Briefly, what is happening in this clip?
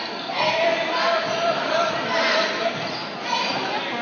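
Basketball dribbling on a hardwood gym floor amid overlapping chatter and shouts from players and spectators, echoing in a large gymnasium.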